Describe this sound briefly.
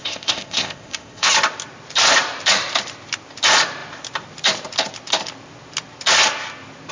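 Handheld drill with a 3/8-inch bit enlarging a bolt hole in metal, run in about a dozen short, irregular bursts as the bit bites and catches.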